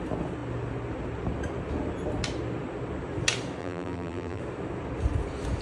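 Rosy-faced lovebirds giving short, sharp high-pitched chirps: one about two seconds in, a louder one a second later, then a quick cluster of chirps around six seconds as the two birds scuffle with flapping wings. A steady faint background noise runs underneath.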